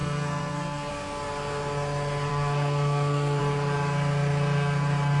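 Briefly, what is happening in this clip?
Diesel engine of a truck hauling two tipper trailers, running steadily under load.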